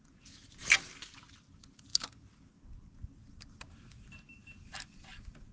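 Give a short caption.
Fishing rod and reel being handled.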